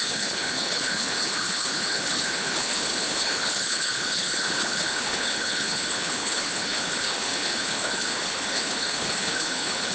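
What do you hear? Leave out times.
Ryobi One+ 18-volt cordless circular saw cutting steadily along a door, a continuous high whine from motor and blade in the wood. The blade is a bit dull and the battery is getting weak.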